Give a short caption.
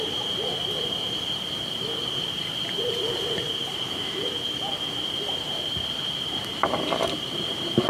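A steady high-pitched chorus of night insects, with an owl hooting in several short phrases.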